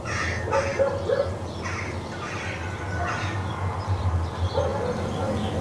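Outdoor ambience from a drama soundtrack: birds giving short, irregular calls over a steady low hum.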